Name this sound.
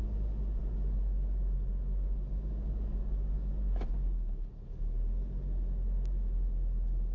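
car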